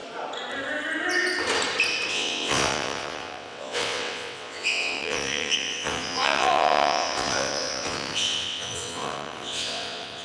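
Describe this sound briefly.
Basketball being dribbled on a hardwood gym floor, with sneakers squeaking and players calling out, all echoing in a large gymnasium.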